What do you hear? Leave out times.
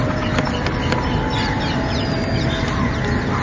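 Crows cawing, with a steady background of noise around them.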